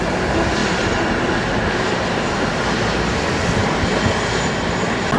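Steady rumble of street traffic with a PCC heritage streetcar rolling along its track toward the listener, a faint steady hum running through it. The sound drops away abruptly near the end.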